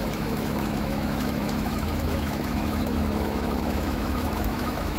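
Water trickling and pouring steadily in a koi vat, with a low steady hum under it that fades out near the end.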